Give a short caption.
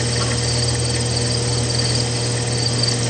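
Insects chirping in a steady, evenly repeating high-pitched pulse, with a low steady hum beneath.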